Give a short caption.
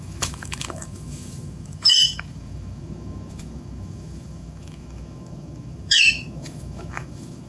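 Rosy-faced lovebirds chirping.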